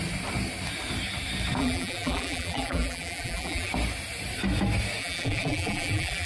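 Wooden spoon stirring lime peels in sugar syrup in a metal saucepan, knocking and scraping irregularly against the pan, over a steady faint hiss of the simmering syrup.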